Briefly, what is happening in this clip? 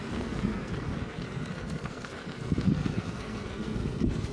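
Begode Master electric unicycle being ridden along a gravel and dirt trail: rolling tyre noise and rumbling wind on the microphone over a steady low hum.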